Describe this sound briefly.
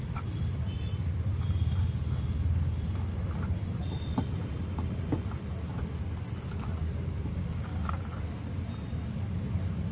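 Steady low background rumble.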